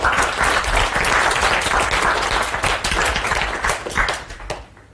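Audience applauding at the end of a talk: many hands clapping densely, thinning out and stopping near the end.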